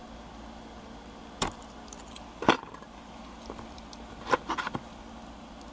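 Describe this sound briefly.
Sharp metallic clicks of a brass lock cylinder and its key being worked by hand as the cylinder's cover is adjusted.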